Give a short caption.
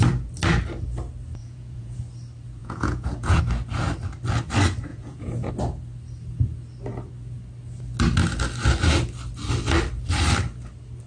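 Serrated kitchen knife slicing cucumber and tomato on a plastic cutting board, in irregular runs of sharp cuts with short pauses between them.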